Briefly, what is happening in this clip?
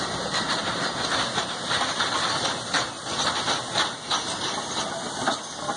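Train cars passing close, with wheels clattering and squealing on the rails.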